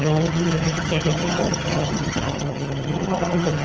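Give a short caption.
A voice talking over the steady running of a taxiing Grumman Ag Cat biplane's radial engine at low power.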